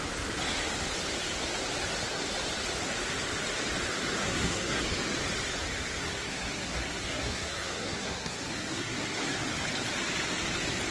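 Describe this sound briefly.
Steady rushing of a rocky mountain river, an even hiss of flowing water.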